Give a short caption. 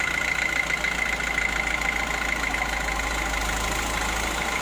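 Homemade band sawmill running.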